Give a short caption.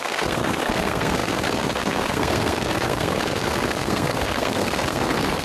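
A steady, loud rushing noise with no distinct tones.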